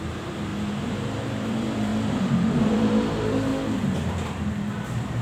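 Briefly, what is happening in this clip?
An engine running.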